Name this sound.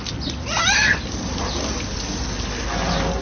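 garden hose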